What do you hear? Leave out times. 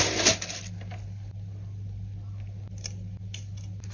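Metal and glass cookware clattering.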